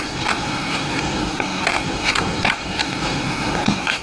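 A deck of tarot cards being shuffled by hand: irregular sharp clicks and snaps of the cards against each other, a few a second with short gaps.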